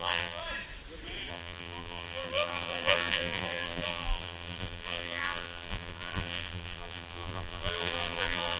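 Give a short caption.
Five-a-side football on an artificial pitch: players shouting and calling to each other at a distance, indistinct, with scattered thuds of the ball being struck.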